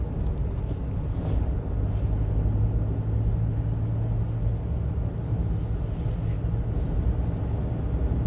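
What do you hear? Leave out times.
Truck engine and tyre noise while driving uphill: a steady low rumble.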